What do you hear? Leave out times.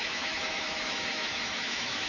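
Large vertical band sawmill running steadily, its blade ripping lengthwise through a teak cant as the carriage feeds it through.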